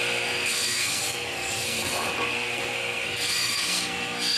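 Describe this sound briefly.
Sliding table saw running steadily.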